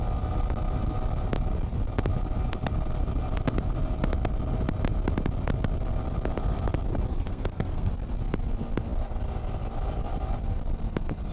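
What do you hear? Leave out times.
Yamaha sport motorcycle running at road speed, its engine hum wavering under heavy wind rumble on the microphone, with many short sharp clicks scattered through.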